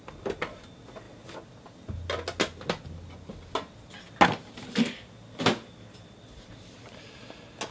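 Trading-card box packaging and a plastic card case being handled on a tabletop: a scatter of light clicks and knocks, the loudest three coming in the second half. There is a low rumble of something sliding between about one and a half and three and a half seconds in.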